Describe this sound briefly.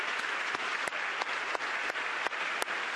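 Long, steady applause from a large audience.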